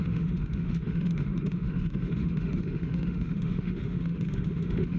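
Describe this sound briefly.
Loud, steady wind rush and road noise on a bike-mounted GoPro while road cycling, heavy in the low end.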